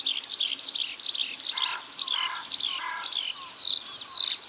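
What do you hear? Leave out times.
Eurasian skylark singing.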